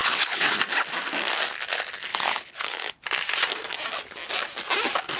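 A 260 latex modelling balloon being rubbed and twisted by hand into a small bubble, giving a dense, scratchy rubbing that breaks off briefly about three seconds in.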